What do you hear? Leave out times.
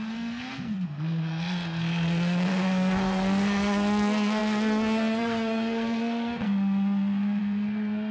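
Small hatchback rally car driving flat out on a snowy gravel stage.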